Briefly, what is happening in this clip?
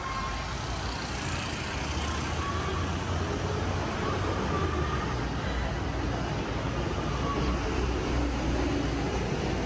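Street traffic noise, a steady wash of engine and tyre sound with a strong low rumble throughout.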